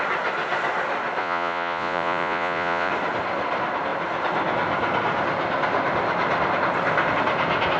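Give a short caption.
Geared steam locomotive working upgrade, its rapid exhaust beats growing louder as it approaches.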